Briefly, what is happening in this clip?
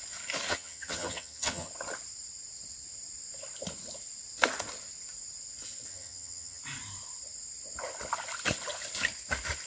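Steady high-pitched chorus of insects, with scattered short clicks and rustles over it.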